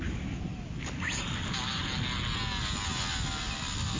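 A surf-casting swing about a second in, then a Newell 338 conventional reel's spool spinning fast as 80 lb braided line pays out during the cast. It makes a steady high whine whose pitch falls slowly as the spool slows under the caster's thumb.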